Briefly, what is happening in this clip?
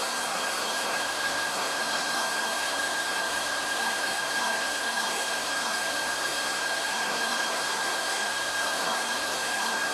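Home-built miniature turbojet engine running steadily at speed: a loud rushing blast of exhaust with a steady high-pitched turbine whine that holds one pitch throughout.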